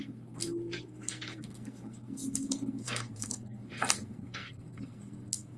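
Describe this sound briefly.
Trading cards and pack wrappers being handled.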